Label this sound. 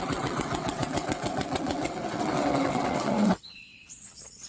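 engine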